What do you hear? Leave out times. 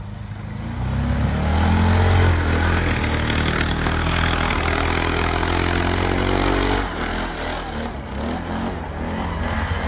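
Arctic Cat TBX ATV on snow tracks driving through deep snow, its engine revving and changing pitch.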